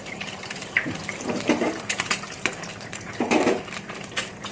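Eggs frying in hot oil in an aluminium kadai: a steady sizzle, crackling with many sharp pops.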